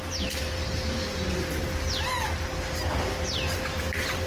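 An animal calling: a high, falling whistle-like call repeated about every second and a half, over a faint steady hum.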